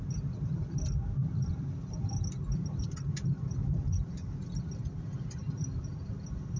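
Low road and engine rumble inside a moving car's cabin, with irregular light, high-pitched ticks and small clicks scattered over it.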